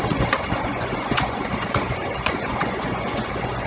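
Typing on a computer keyboard: a faint run of uneven keystrokes that stops shortly before the end.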